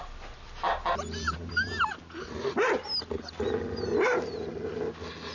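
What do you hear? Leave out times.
Animal calls in turn.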